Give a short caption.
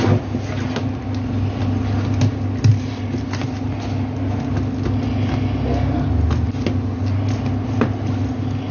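Plastic shrink wrap crinkling and crackling as it is torn and peeled off a cardboard box, with irregular handling clicks, over a steady low hum.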